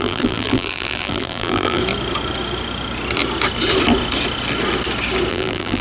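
Hand-stitching leather with two needles: faint clicks and handling rustle, with thread pulled through the punched holes in a few short swishing draws, the longest about five and a half seconds in.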